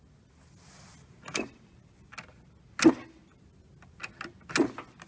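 Bolt of an Mle 1866 Chassepot rifle being worked by hand: a handful of sharp clicks and clacks, the loudest about two and a half seconds in.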